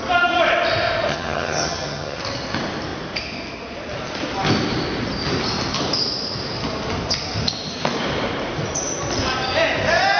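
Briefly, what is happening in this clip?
Futsal game on a wooden gym floor: the ball kicked and bouncing in sharp knocks, sneakers squeaking, and players shouting to each other, all echoing in the large hall.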